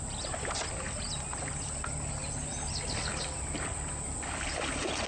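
Outdoor ambience by flooded water: a steady high-pitched insect drone, with short bird chirps and a few faint clicks.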